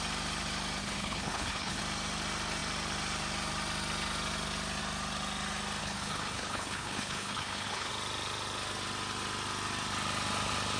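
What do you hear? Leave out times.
Small gasoline portable generator engine running steadily after repair, its faulty low-oil shutoff disconnected and fresh gas in the tank; the carburetor is still untuned.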